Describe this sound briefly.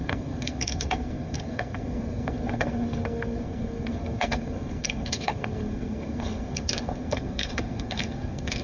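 Scattered metallic clicks, taps and small rattles of a CNC 3018 Pro's frame being hand-adjusted: the aluminium bed slid on its steel guide rods and an Allen key worked on its bolts.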